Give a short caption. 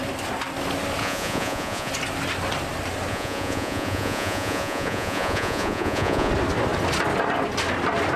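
Excavator demolition grapple crushing and breaking up wooden barn debris.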